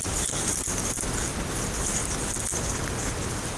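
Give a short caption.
North American porcupine nibbling apple leaves.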